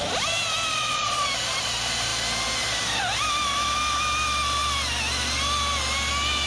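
Husqvarna T540i XP battery top-handle chainsaw speeding up to a high electric whine and cutting into hard dead maple. Its pitch sags twice under load and recovers, a sign the saw is near its limit in wood this big.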